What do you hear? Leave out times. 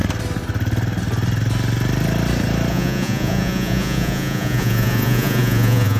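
Royal Enfield 350 single-cylinder motorcycle engine running at idle with an even, rapid beat.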